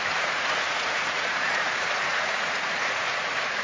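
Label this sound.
audience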